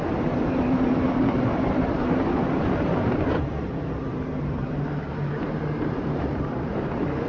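2020 Ski-Doo Expedition Xtreme snowmobile's 850 E-TEC two-stroke engine running steadily while riding the trail, a held engine hum under a rushing noise. The level drops a little about three seconds in, as the throttle eases.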